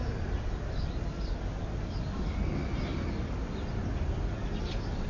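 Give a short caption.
Cape sparrows chirping: scattered short high chirps, with two brief held whistled notes, over a steady low rumble.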